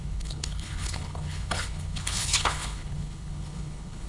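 Soft rustling and scraping of a paperback picture book being handled and opened, its cover and pages brushing against each other in a few short strokes, over a low steady hum.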